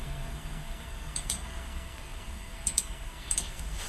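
Three pairs of sharp clicks from a computer's controls, about a second and a half apart, over a low steady hum.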